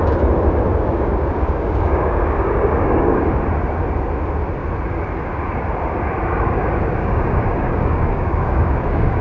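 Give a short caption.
Boeing 777 twin-engine jetliner at take-off power.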